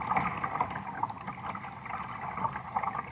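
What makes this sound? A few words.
water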